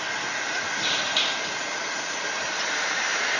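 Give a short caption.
Rhaetian Railway G 4/5 steam locomotive No. 108 "Engiadina" hissing steam steadily while shunting.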